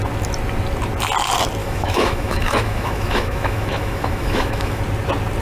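Bite into a breaded zucchini stick: a loud crunch about half a second in, then more crunches and smaller crackles as it is chewed.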